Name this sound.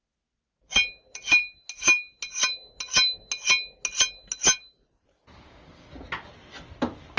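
file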